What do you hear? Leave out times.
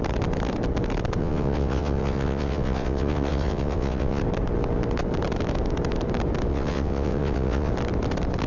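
Royal Enfield Continental GT650's 648 cc parallel-twin engine, fitted with a Fuel-X Pro module, running hard as the bike is ridden out toward its top end. The exhaust note holds a fairly steady pitch with a few small shifts.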